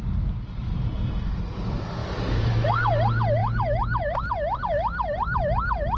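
Siren wailing over car cabin road and engine noise: from about two and a half seconds in, its pitch sweeps up and down about two and a half times a second for some three seconds, followed by a few quicker rising whoops near the end.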